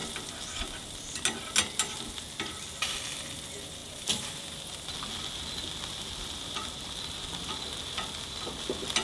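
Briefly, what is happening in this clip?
Meat skewers and bacon sizzling on a charcoal grill.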